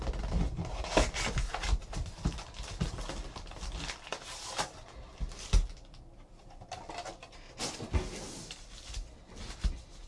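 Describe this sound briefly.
Unboxing a sealed trading-card hobby box by hand: plastic shrink wrap crinkling and tearing, the cardboard box being opened and the foil card packs handled and stacked, as irregular rustles with many small clicks and knocks.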